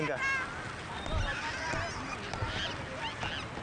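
A man's loud, drawn-out shouted call, ending just after the start, then faint distant voices and a few sharp clicks; another loud shout begins right at the end.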